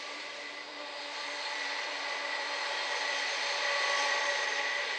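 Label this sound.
jet engine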